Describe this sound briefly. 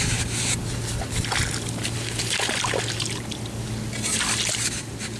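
A long-handled digging tool chopping and scraping into wet clay soil in irregular strikes, with wet mud squelching and water sloshing and trickling.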